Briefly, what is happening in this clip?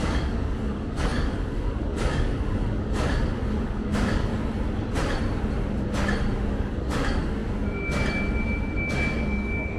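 A train running on rails.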